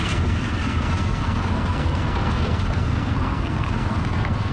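Outdoor street background noise dominated by a steady low rumble, with no single clear event.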